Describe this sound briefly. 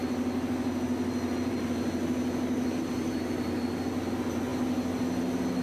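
A loud, steady machine hum with a high whine above it.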